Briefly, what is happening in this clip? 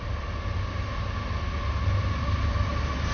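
Multi-tone air horn of an approaching diesel freight locomotive, a Union Pacific GE AC4400CW leading a double-stack intermodal train, sounding three long blasts. After the last blast the rumble of the locomotives and train grows steadily louder as they draw close.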